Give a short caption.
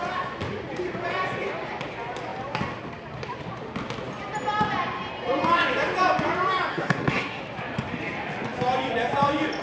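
Basketball dribbled and bouncing on a hardwood gym floor during play, mixed with the shouts and chatter of players and spectators, all echoing in a large gym.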